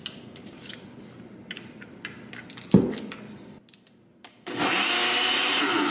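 Single-serve personal blender running for about two seconds near the end, blending frozen fruit and almond milk into a smoothie, then stopping abruptly. Before that come light plastic clicks and a knock as the cup and blade base are handled.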